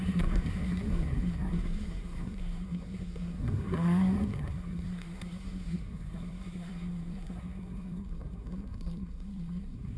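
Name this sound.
jet ski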